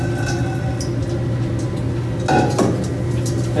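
Two sharp glass clinks, about a third of a second apart, from a glass reagent bottle and round-bottom flask being handled, over the steady hum of a fume hood's fan.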